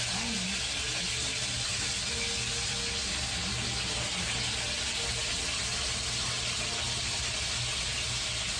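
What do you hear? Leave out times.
Fish frying in hot oil in a frying pan.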